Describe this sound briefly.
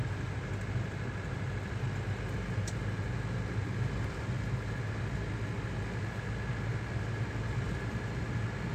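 A car's engine and tyre noise heard from inside the cabin while cruising: a steady low hum with road rush, unchanging throughout.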